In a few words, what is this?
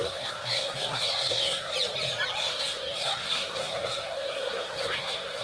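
bird chorus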